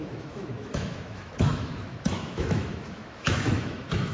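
A futsal ball being kicked back and forth on indoor artificial turf: a series of sharp thuds with a short echo from the hall, the loudest about three and a half seconds in.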